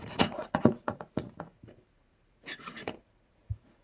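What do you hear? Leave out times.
Handling noise from small plastic toy figurines and a felt cap being moved about on a wooden surface: clusters of taps and rustles.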